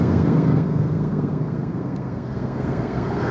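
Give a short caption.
Motor engines running, the sound swelling and fading as they pass.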